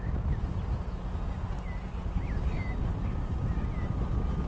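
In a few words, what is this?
bird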